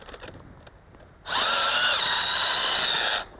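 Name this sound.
RC snowmobile motor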